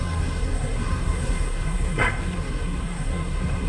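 A single short vehicle-horn toot a little over two seconds in, over a steady low rumble of engine and traffic heard from inside a car.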